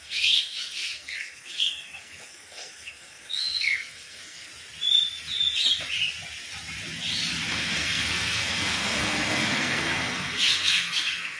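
Birds chirping in short scattered calls over steady light rain, one call falling in pitch about four seconds in. In the middle a broad rushing noise swells for about four seconds and then fades.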